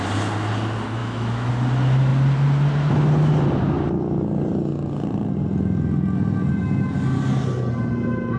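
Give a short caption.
Dutch police vehicles on an emergency run: first a vehicle passing with its engine rising in pitch.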